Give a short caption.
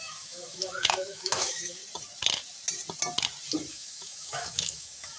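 Radish fritters sizzling steadily in hot oil in a kadai, while a metal spatula scrapes and knocks against the pan many times as the fritters are lifted out of the oil.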